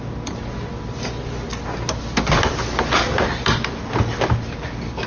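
Screwdriver working the screws that hold an Epson 8550's print head, giving scattered light clicks and ticks, the sharpest a little past halfway.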